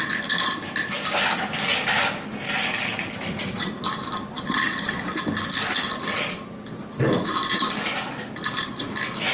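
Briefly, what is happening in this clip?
Dry treats rattling inside hard plastic DogPyramid treat-dispensing toys as dogs nose and tip them over: bursts of quick clattering.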